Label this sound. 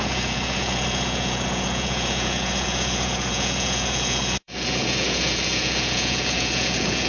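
boat engine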